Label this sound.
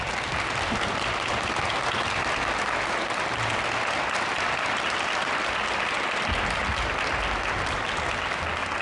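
audience applause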